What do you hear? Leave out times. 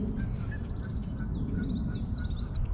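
Wild birds calling.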